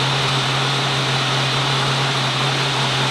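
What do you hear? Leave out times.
Ninja Mega Kitchen System's 1500-watt blender motor running on the single-serve program, blending a banana, milk, almonds and chocolate chips into a smoothie in the single-serve cup.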